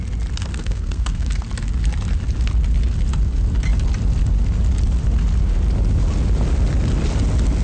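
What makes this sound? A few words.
fire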